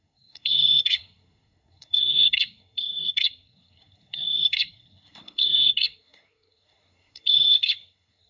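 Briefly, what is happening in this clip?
Red-headed tailorbird (prenjak kepala merah) singing.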